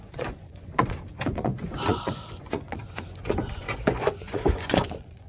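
A small dog walking in new shoes on her front paws across wooden deck boards: irregular light taps and clicks.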